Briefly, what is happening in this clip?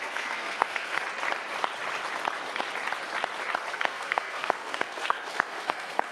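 A crowd applauding: many hands clapping in a dense, steady patter.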